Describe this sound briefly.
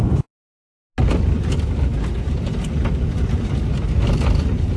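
Road noise heard inside a moving car: a steady low rumble of tyres and engine.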